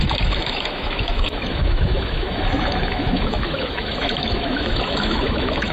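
Shallow river water running and trickling around a wading angler's legs and hands as he lowers a sockeye salmon into the current, with a few low bumps from the handling.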